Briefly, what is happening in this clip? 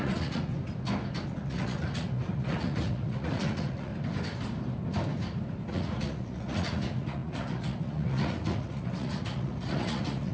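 Zamperla Demolition Derby ride machinery running under the platform: a steady low rumble from the turning discs and their rollers, with frequent irregular metal clacks and knocks as wheels and gondola guide fins run along the track.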